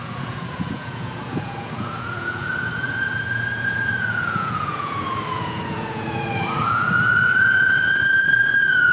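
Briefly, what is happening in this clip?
Fire truck siren wailing in repeated cycles: each one jumps up quickly, holds briefly.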